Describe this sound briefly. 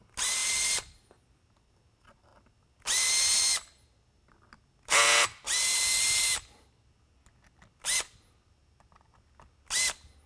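Cordless electric screwdriver backing out the bolts that hold an LED spotlight's optic to its cast housing. It runs in about nine separate bursts of a steady whine.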